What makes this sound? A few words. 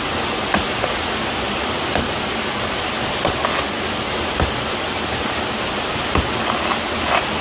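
clicks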